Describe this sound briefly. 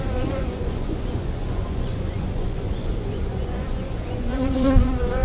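Honeybees buzzing in the hive.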